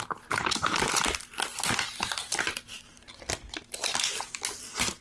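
Peel-off film lid being pulled back from a plastic microwave baby-food tray, crinkling and crackling unevenly, with a sharp click about five seconds in.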